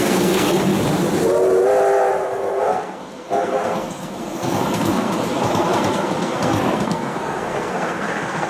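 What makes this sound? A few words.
steam train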